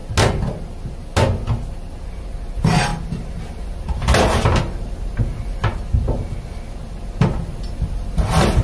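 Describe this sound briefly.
Kitchen knife slicing burdock root on a cutting board: irregular knocks of the blade against the board, mixed with a few longer scraping strokes.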